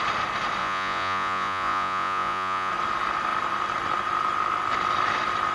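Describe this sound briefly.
Genuine Buddy 125 scooter's 125 cc single-cylinder four-stroke engine and drivetrain running at a steady cruise, a constant high whine under a haze of wind and road noise on a chest-mounted camera.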